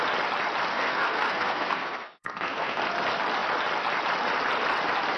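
Canned applause from a clapping crowd, loud and even, played in two stretches with a brief break about two and a half seconds in and cutting off abruptly near the end.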